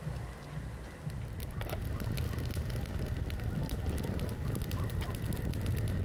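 Campfire crackling with irregular sharp snaps and pops, growing busier and louder about two seconds in, over a low rushing underneath.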